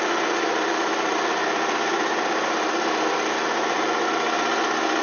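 Lawn mower running steadily while mowing the lawn short, an even motor hum that holds one pitch throughout.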